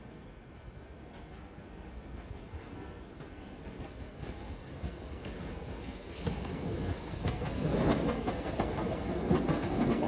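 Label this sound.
subway train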